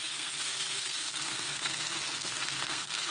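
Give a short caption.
Flour and chives being stirred into batter in a stainless steel bowl, with scattered clinks and scrapes over a steady hiss.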